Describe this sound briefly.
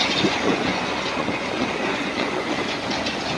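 High-reach demolition excavator breaking up a concrete-frame building, with irregular clanks and knocks of concrete and steel over steady road traffic.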